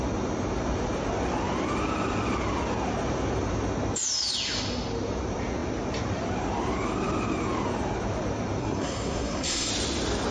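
Automated yarn-cone palletizing line running with a steady machine hum. Twice a motor whine rises and falls in pitch as the gantry robot's axis speeds up and slows down. There is a sudden sharp sound with a quickly falling whine about three and a half seconds in, and a burst of hiss near the end.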